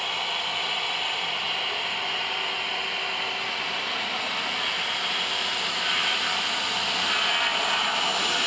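Airbus A321 jet airliner's twin engines at takeoff power through the takeoff roll and lift-off: a steady jet engine noise with a strong hiss, growing louder about six and a half seconds in as the aircraft climbs past.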